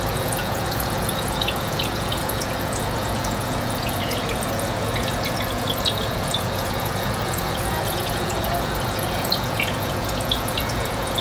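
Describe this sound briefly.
Steady running water, with scattered clusters of light drips.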